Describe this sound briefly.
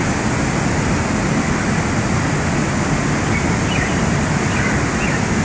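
Steady outdoor city ambience: a continuous, even rushing noise with a few faint high chirps now and then.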